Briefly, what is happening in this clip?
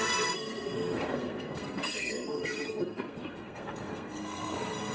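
Passenger train coaches rolling slowly past, their steel wheels squealing with high ringing tones over the rumble of the wheels on the rails.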